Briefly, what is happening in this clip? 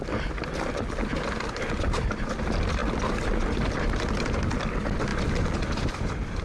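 Mountain bike riding fast over rough ground: a steady clatter of tyres, chain and frame rattling over bumps, with wind buffeting the camera microphone.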